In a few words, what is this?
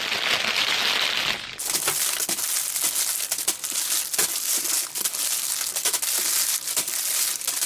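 plastic bag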